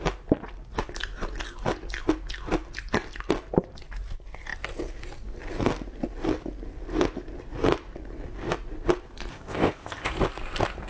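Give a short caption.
Close-miked crunching and chewing of crushed matcha ice, a dense run of small crisp crunches as the ice is bitten and ground between the teeth.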